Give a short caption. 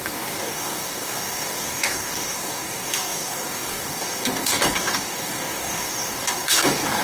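Scattered clicks, scrapes and knocks from hands working wire mesh into a rain gutter's downspout.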